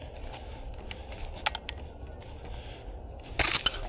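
Footsteps on a dry forest floor, twigs cracking underfoot at irregular intervals, with a louder brush of branches about three and a half seconds in.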